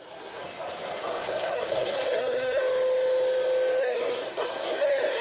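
Lionel O-gauge model of the NYC Commodore Vanderbilt streamlined steam locomotive, its RailSounds steam whistle blowing: one long blast starting about two seconds in and a second one beginning near the end. Under it runs the steady running noise of the train on the track, fading in over the first second.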